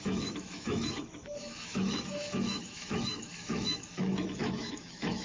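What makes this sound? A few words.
printer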